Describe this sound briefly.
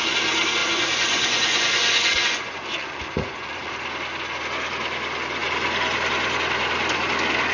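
Tractor-driven Belsaw/Timberking circular sawmill running, its big blade spinning over a steady engine hum.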